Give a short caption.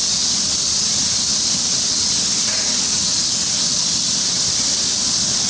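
Steady, high-pitched insect chorus outdoors.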